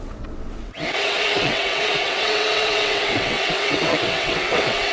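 Electric hand mixer switching on about half a second in and running steadily, its beaters whipping a thick, fluffy whipped soap base in a plastic bowl to work the preservative in.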